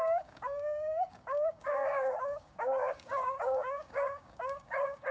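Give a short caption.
Three beagles baying on a rabbit's scent, the pack in full cry.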